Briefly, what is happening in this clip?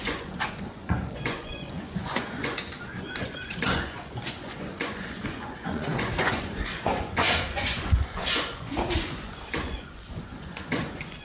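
Draft mules being harnessed: harness hardware clinking and rattling and hooves shifting on a dirt barn floor, a string of short clicks and knocks.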